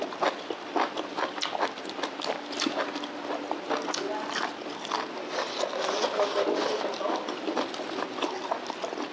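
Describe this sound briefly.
Close-miked chewing and crunching of a mouthful of bamboo-shoot salad and fresh lettuce, with many wet crackling mouth clicks.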